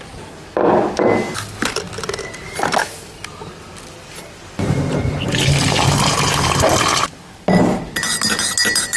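A ceramic mug clinks against a wire dish rack and glassware as it is lifted out, then water runs from a tap into the mug for about two and a half seconds. A quick run of sharp clinks on the mug follows near the end.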